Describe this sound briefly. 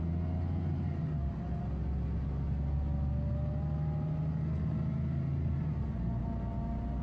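BMC Condor bus's diesel engine with a blown exhaust, heard inside the bus from the rear seats, pulling and rising in pitch through several gear changes.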